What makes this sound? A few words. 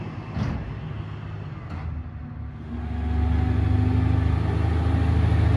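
garbage truck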